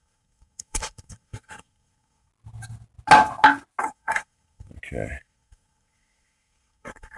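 Scattered clicks and knocks of the air cleaner housing and intake being pulled out of the engine bay, with two loud knocks close together about three and a half seconds in.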